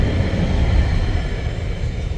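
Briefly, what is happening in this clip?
Freight train rolling past over a level crossing: a steady rumble of wheels on rail.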